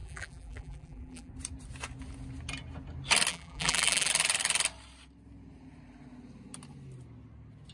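Cordless impact wrench, a short blip and then about a second of hammering that stops abruptly, as it spins off the nut used to draw a new wheel stud into the hub. A few light clicks of handling tools and parts come before it.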